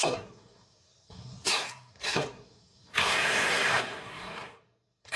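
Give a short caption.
Impact wrench hammering in bursts: three short blips on the trigger.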